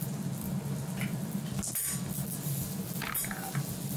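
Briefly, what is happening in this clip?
Fish and mushrooms sizzling on a steel teppanyaki griddle, over a steady low hum. A metal spatula and tongs click and scrape against the plate again and again.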